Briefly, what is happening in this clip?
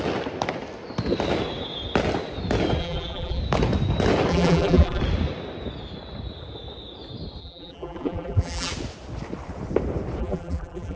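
New Year's fireworks and firecrackers going off all around: a dense, irregular run of sharp bangs and cracks.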